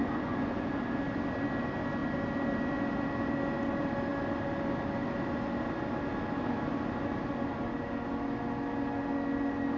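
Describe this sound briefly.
Steady mechanical drone of the moored passenger Ro-Ro ferry Suzuran's on-board machinery, a constant hum with several steady tones over it and no change in pitch.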